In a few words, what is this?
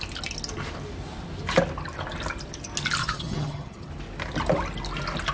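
water splashing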